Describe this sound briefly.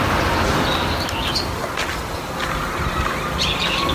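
Small birds chirping in short, high calls, several times, over a steady low rumble.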